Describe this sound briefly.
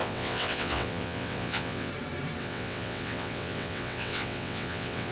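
A pot of chicken and napa cabbage cream stew simmering with a steady bubbling hiss, as it thickens with milk and potato starch.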